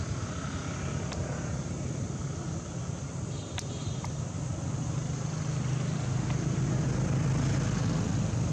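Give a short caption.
Motor vehicle engines running steadily, swelling and fading a few times, over a steady high hiss.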